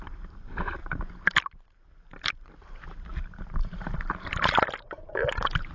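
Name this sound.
sea water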